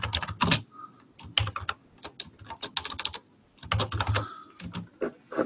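Typing on a computer keyboard: irregular runs of quick key clicks with short pauses between them.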